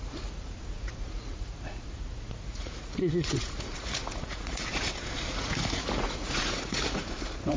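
Rustling and a few sharp crackles of dry grass and fallen leaves as a large pike flaps its tail on the ground while held against a measuring stick.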